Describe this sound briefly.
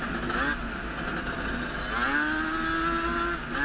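Sport quad ATV engine being ridden hard, its pitch repeatedly climbing and dropping with the throttle.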